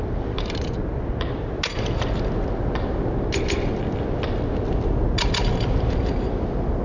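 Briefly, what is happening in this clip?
Hard ceramic clinks and knocks from a ceramic pot being handled, several of them in close pairs, over a steady low background noise.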